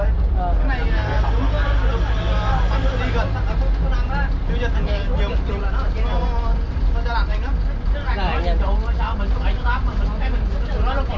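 Continuous low engine and road rumble heard from inside the back of a truck, with a steadier engine hum for a few seconds near the start. Several people talk over it the whole time.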